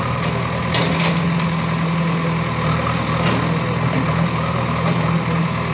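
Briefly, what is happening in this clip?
Diesel engine of a backhoe loader running steadily at a low hum, with a few sharp knocks over it.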